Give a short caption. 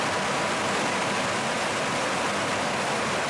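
Ceccato Hydrus Tech rollover car wash gantry running a pass along a van: a steady, loud rushing noise with a steady high whine.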